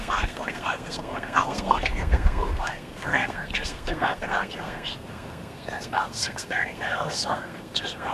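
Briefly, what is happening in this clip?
A man whispering in short phrases.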